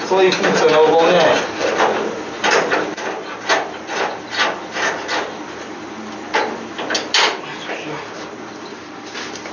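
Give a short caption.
Irregular metallic clicks, knocks and scraping as a car bonnet is set onto its hinges and fastened by hand, with no engine running.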